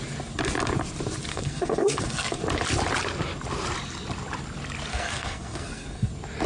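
A hooked fish splashing and thrashing in shallow water as it is reeled in to the bank, a string of irregular short splashes.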